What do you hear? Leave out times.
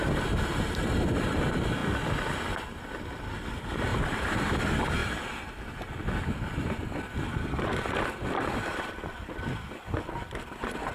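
Ibis Mojo HD3 full-suspension mountain bike rolling fast down a rocky dirt singletrack.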